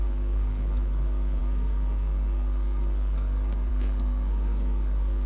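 Steady electrical mains hum with a buzzy row of overtones, at a constant level. A few faint clicks, mostly past the middle.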